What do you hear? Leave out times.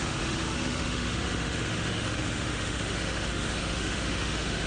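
Boeing Stearman biplane's radial engine and propeller running steadily in flight, its pitch shifting a few times, heard from the open cockpit under heavy wind rush.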